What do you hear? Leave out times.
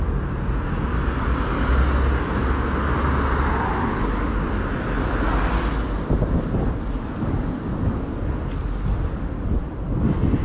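Street traffic: a continuous rumble of cars driving by.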